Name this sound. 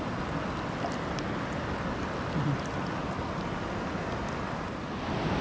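river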